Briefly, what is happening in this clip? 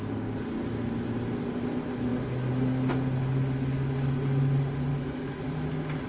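A steady mechanical hum with low tones shifting underneath, and a few light clicks as salmon on the smoker racks is brushed with maple syrup.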